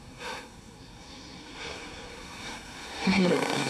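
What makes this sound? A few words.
breathing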